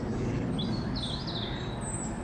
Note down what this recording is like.
This lovely bit of land by the river will be turned into the East Reading Mass Rapid Transit (MRT) scheme. Sony M10 Rode VideoMicProX